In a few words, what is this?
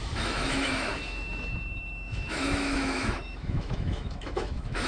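fishing reel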